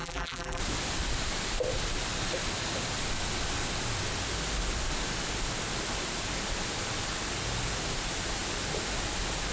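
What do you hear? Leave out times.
Steady hiss of background noise on the recording.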